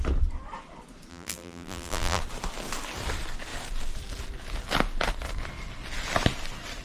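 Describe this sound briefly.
A parcel being opened by hand: packaging crinkling and rustling, with scattered clicks and knocks.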